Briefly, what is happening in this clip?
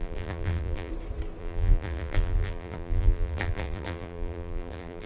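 A tarot deck shuffled by hand: a quick, uneven run of card clicks and flicks, over a steady low hum.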